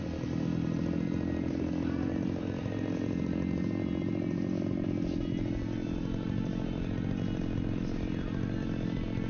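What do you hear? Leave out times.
Stihl MS660 two-stroke chainsaw, mounted on an Alaskan mill, idling steadily between cuts with no revving.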